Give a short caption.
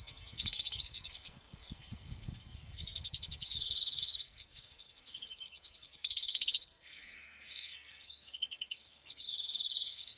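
Small finches in an aviary chirping and singing.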